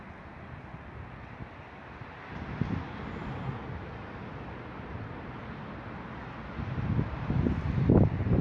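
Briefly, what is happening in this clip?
Wind buffeting the microphone in uneven gusts of low rumble, over a steady city-street background of traffic.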